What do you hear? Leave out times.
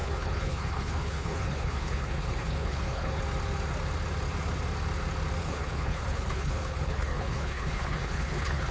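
Truck engine running steadily at idle.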